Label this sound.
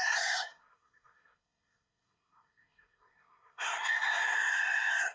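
rooster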